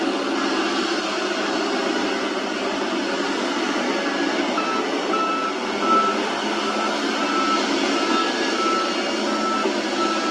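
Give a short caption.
Crawler excavators working in mud, diesel engine and hydraulics running steadily.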